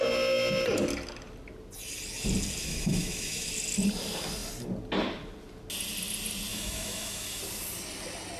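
A two-post car hoist's electric hydraulic pump motor whines steadily for under two seconds, then stops. The lowering valve then lets the truck down with a hiss of hydraulic fluid in two stretches, and a few knocks in between.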